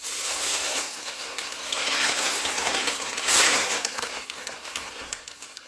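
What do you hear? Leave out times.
Cardboard gift box being handled and tissue paper rustling and crinkling as it is pulled out and unwrapped.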